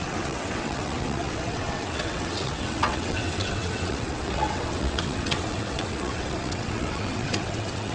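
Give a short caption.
Marinated chicken pieces sizzling steadily on a flat steel griddle as they are turned with metal tongs and a wooden spatula, with a few sharp clicks of the tongs against the metal.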